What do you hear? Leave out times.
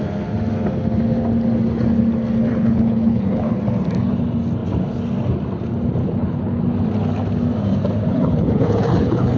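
Outboard-powered race boats running flat out on the water: a steady engine drone whose pitch shifts a few times as boats pass, with wind buffeting the microphone.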